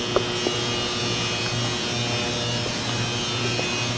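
Steady electrical hum with several held tones above it, and two faint ticks about half a second in.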